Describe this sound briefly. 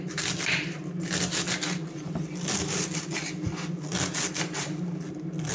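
A knife chopping white radish stalks and leaves on a wooden cutting board.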